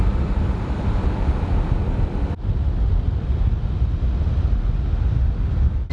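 Wind buffeting the microphone as the vehicle drives along with its window open, over a low road and engine rumble. The sound changes abruptly twice, as the shots cut.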